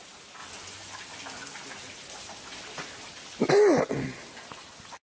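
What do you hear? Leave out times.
Steady patter of falling water drops, with scattered small drip ticks.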